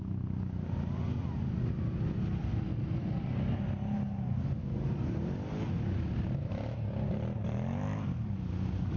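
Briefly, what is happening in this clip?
Quad bike (ATV) engine running hard and revving repeatedly, rising and falling in pitch, as it drives through a muddy trench.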